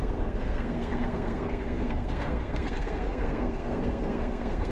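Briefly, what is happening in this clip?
Mountain bike ridden fast down a rough dirt road: wind rushing over the camera microphone, with the tyres rumbling and the bike rattling over the uneven surface.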